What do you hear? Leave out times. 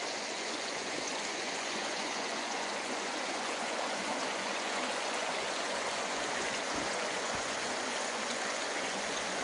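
Shallow river running over a rocky gravel bed: a steady rippling rush of water through the riffles.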